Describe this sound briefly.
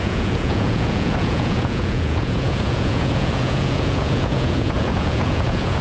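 Dodge Dart rally car driving, its engine note shifting up and down under a loud, steady rush of wind on the microphone.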